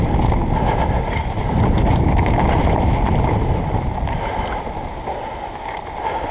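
Mountain bike rolling down a dirt trail: tyre noise and the rattle of the bike over the ground, mixed with wind on a helmet-mounted camera's microphone. It fades as the bike slows down.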